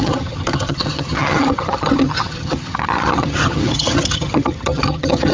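Close handling of ice-fishing gear: a run of quick plastic clicks and knocks mixed with rustling of clothing and gear.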